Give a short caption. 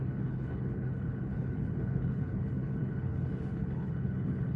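Cabin noise inside a Boeing 737-900 taxiing, its CFM56-7B engines running at idle.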